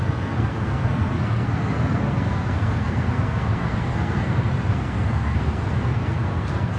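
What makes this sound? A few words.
traffic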